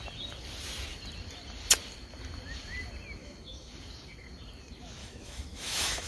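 Wind rumbling on the microphone beside open water, with a few faint bird chirps and a single sharp click about one and a half seconds in.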